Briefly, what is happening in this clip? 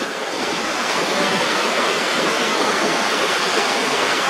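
Small waterfall pouring over a rubber weir, a steady rushing of water.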